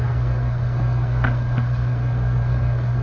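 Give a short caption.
Steady low electrical hum.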